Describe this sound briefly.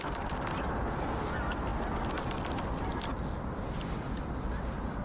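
Waterfowl calling in the distance over a steady outdoor hiss.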